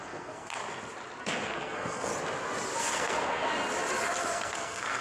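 Ice hockey shot on a goalie: a sharp crack of the stick on the puck, a second hard knock about a second later, then skates and goalie pads scraping across the ice.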